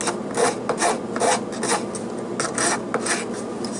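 Flat file scraping the burrs off a small stamped brass connecting rod held on a wooden block, in short, uneven strokes.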